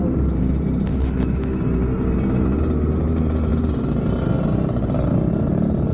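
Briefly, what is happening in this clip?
Kawasaki ZX-25R's 250 cc inline-four engine running under the rider, its pitch rising and falling again and again as the throttle is opened and closed through town riding.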